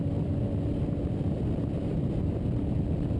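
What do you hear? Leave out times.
Onboard sound of a sport motorcycle at speed: heavy wind rush over the microphone, with the engine's note beneath it rising and falling slowly as the throttle is opened and eased.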